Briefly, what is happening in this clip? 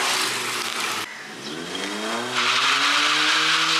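Volkswagen Vento with a loud modified exhaust, its engine revving as the car is driven past.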